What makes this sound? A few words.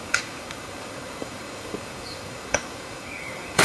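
air rifle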